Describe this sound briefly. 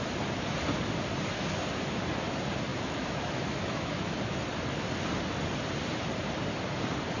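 Steady rush of a large river rapid: whitewater churning and breaking through a standing wave.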